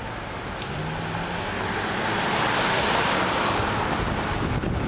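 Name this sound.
wind noise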